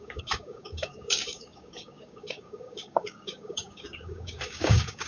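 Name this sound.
handling noises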